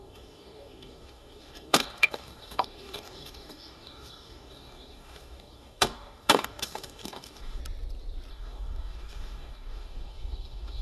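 Homemade wooden mallet striking the spine of a knife, batoning it into a dry log to split firewood: sharp wooden knocks in two groups of two and a half, about one and a half seconds in and about five and a half seconds in. A steady low rumble sets in about seven and a half seconds in.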